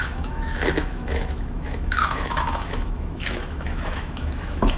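Takis rolled tortilla chips being bitten and chewed, with irregular crisp crunches.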